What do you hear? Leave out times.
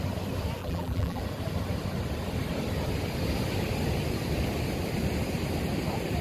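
Steady rumble of ocean surf and wind along a sandy beach.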